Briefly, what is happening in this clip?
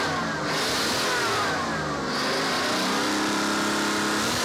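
Supercharged 12V71 Detroit Diesel two-stroke V-12 revved by hand at the throttle.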